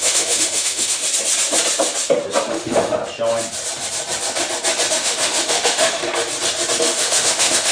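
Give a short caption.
Hand sanding of a glass-fibre (GRP) preform corner trim with sandpaper: fast, steady back-and-forth rubbing strokes.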